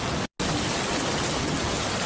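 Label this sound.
rain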